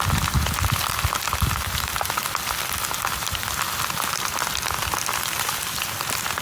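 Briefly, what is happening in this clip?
Lamb sizzling in a wide metal pan over a wood fire.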